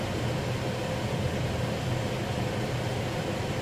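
Steady hum of a running motor, with an even rushing noise and a constant mid-pitched tone.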